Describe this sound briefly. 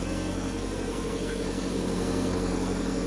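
JCB 3CX backhoe loader's diesel engine running under load as the machine drives with a raised, full loader bucket.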